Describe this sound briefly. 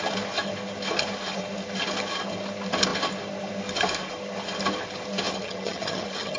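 Front-loading washing machine tumbling its drum, the motor humming under sloshing water and repeated thuds of the waterlogged plush toy dropping.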